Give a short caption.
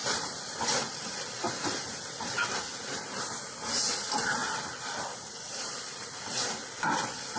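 Spinach leaves sizzling in a hot pan of leftover sauce, with frequent clicks of utensils against the pan.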